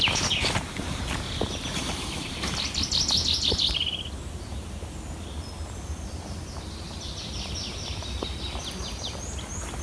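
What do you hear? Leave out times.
Wild songbirds singing.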